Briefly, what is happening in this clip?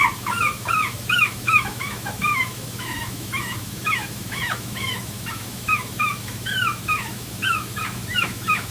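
Puppies whimpering.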